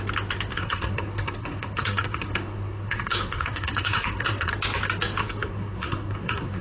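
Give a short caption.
Typing on a Keychron Q11 split mechanical keyboard in a CNC aluminium case, with Gateron G Pro Red linear switches and OSA PBT keycaps.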